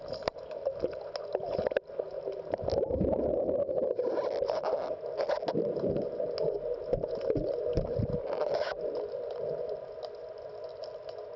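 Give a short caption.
Muffled underwater sound picked up by a camera held beneath a boat's hull: a steady rushing with scattered clicks and knocks.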